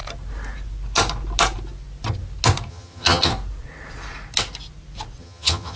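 Front-panel controls of a Pioneer SX-82 stereo tube receiver worked by hand: about ten sharp, irregularly spaced mechanical clicks from its small toggle switches and control knobs being flipped and turned.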